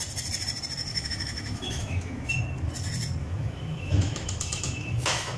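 Knife blade scraping and shaving a small carbon motor brush, trimming the oversized brush down to fit the holder of a centrifuge motor. Faint, repeated scratchy strokes, with one louder stroke near the end.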